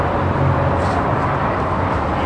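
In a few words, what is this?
bird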